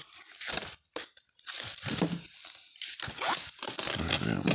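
Plastic shrink wrap on a DVD case crinkling in irregular bursts as it is picked at, torn and handled, with a few clicks from the case.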